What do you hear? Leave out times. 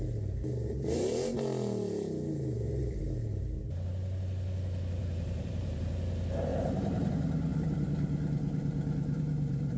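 A 2006 Toyota Sequoia's 4.7-litre V8 running through a new aftermarket exhaust with short-tube headers, a muffler and electric exhaust cutouts.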